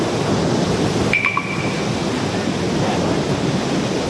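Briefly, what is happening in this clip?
Steady rush of sea waves and surf in shallow water, with wind.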